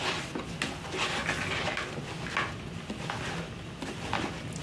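Hands kneading yeast dough in a plastic bowl: soft, irregular squishes and slaps, with a sharper knock about two and a half seconds in.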